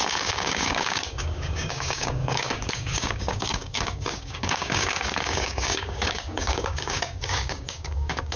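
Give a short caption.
Paper and plastic wrapping crinkling and rustling under the hands as paper blind bags are handled and opened close to the microphone, a dense run of crackles broken by two brief silences.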